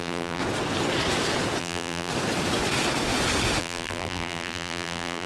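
Dry brush and leaf litter rustling and crackling as a person pushes through undergrowth by hand, with one sharp snap a little past three and a half seconds in and denser crackling just after it.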